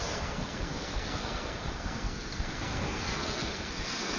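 Wind buffeting the microphone over small waves lapping on a pebble shore, a steady rushing noise with a low rumble.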